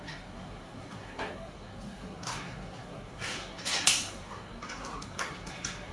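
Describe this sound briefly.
Clicks and taps of a nylon compact safety padlock and plastic lockout hasp being opened, taken off a valve lockout and handled, over a low steady hum.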